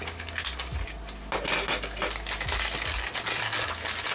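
Crinkling and crackling of a pink plastic blind bag being squeezed and pulled at by hand to tear it open, with irregular sharp crackles.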